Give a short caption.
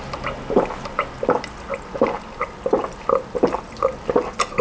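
Close-miked gulping as a woman drinks from a glass.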